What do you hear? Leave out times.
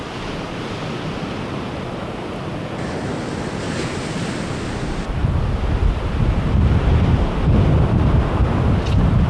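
Ocean surf washing onto a beach and wind, heard through a camera-top shotgun microphone in a furry "dead cat" windscreen.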